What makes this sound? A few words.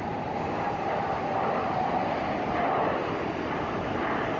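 jet aircraft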